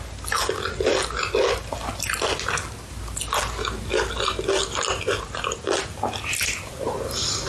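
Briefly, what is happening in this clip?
Close-miked mouth sounds of crunching and chewing crisp corn tortilla chips dipped in cheese sauce.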